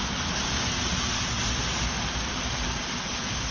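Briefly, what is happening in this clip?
Ryko SoftGloss MAXX rollover car wash spraying water from its gantry nozzles over a car: a steady hiss over a low machine hum.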